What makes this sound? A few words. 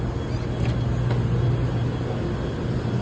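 store machinery hum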